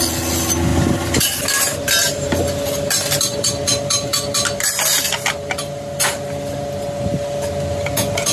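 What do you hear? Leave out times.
Light metal clinking in several quick rattling runs of sharp clicks, from steel trowel blades and a paint tin being handled while the blades are brushed with paint, over a faint steady hum.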